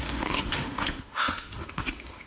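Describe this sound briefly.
Close-miked eating: wet slurping of spicy broth from a wooden spoon and moist chewing of soft braised fish and rice, with small clicks, broken by a few short pauses.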